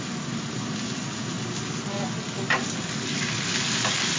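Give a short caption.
Sliced bottle gourd sizzling as it is stir-fried in hot oil in a wok, with a metal spatula scraping and clicking against the pan.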